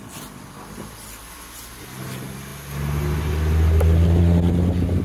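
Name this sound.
vehicle engine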